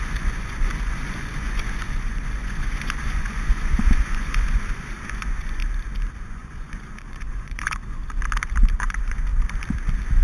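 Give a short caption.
Mountain bike riding over a wet, muddy dirt track: a steady hiss of tyres through mud and water with wind on the microphone, and scattered knocks from bumps.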